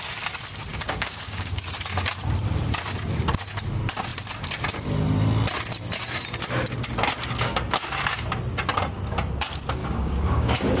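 Broken glass bottles crunching and clinking as a steel rod is jabbed down into them, crushing and packing the glass into the gap between a clay tandoor pot and its steel drum casing. Dense, sharp clinks run throughout.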